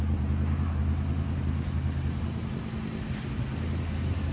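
A car engine idling with a steady, low-pitched rumble.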